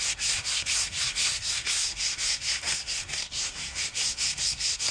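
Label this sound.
sandpaper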